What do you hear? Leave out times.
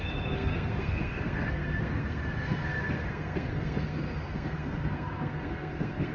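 A slow-moving train rolling past on a curve.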